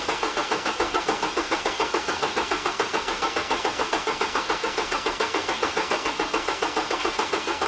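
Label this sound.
diesel engine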